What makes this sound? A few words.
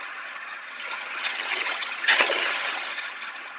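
water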